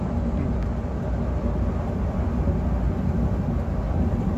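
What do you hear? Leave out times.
Volvo B11R coach at highway speed, heard from the driver's area.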